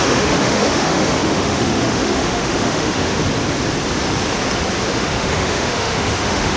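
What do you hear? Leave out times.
Surf breaking and washing against the rocks of a jetty, a steady rush of water.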